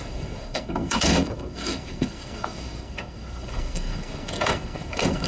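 Handling noises from a wooden desk drawer and an office door: objects knocking in the drawer, with the loudest knock about one and a half seconds in, then a few sharp metal clicks near the end as the door's lock is worked.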